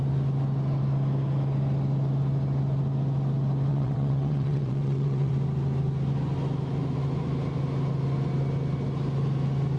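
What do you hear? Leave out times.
Robinson R44 helicopter in cruise heard from inside the cabin: a loud, steady drone of engine and rotors that holds unchanged throughout.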